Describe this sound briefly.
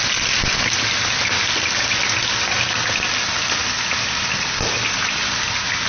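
Eggplant slices frying in hot oil in a pan, a steady sizzle with dense crackling as the oil spits. A few sharp clicks as metal tongs turn the pieces.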